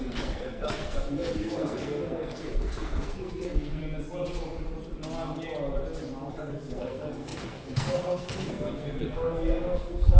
Nossa Senhora do Pópulo, Portugal - Átrio ESAD.CR
Recorded with TASCAM DR40